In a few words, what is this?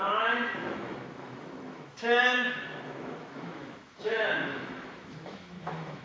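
man's voice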